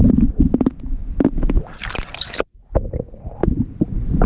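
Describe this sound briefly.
Water sloshing and gurgling around a GoPro in its underwater housing as a scuba diver moves at and just below the surface.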